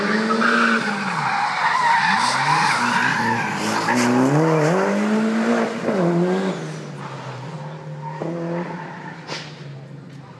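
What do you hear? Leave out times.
Rally-prepared Mitsubishi Lancer driven flat out around a tight cone course: the engine revs up and drops back over and over as it accelerates, brakes and changes gear, with the tyres squealing and skidding on the tarmac through the turns.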